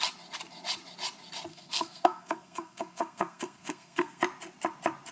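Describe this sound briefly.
Kitchen knife chopping on a wooden cutting board, in quick runs of strokes with pauses between them.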